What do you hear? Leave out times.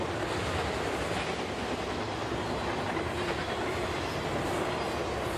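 Intermodal freight train's flatcars, loaded with truck trailers, rolling past at speed: a steady rumble and rattle of steel wheels on rail, with clickety-clack over the rail joints.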